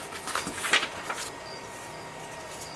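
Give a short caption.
Loose paper book pages being handled and laid down.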